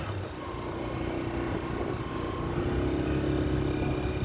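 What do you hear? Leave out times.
A motor vehicle's engine running steadily, a continuous drone whose pitch rises and falls slowly, with low rumble and a few scattered clicks.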